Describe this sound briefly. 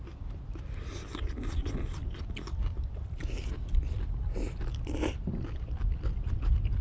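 People eating noodles and fresh cabbage kimchi: several short bursts of noodle slurping, chewing and crunching, with small clicks of chopsticks on bowls. A steady low rumble runs underneath.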